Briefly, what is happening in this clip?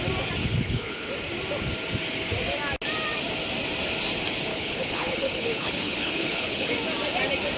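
Steady outdoor rumble and hiss with faint, indistinct voices mixed in.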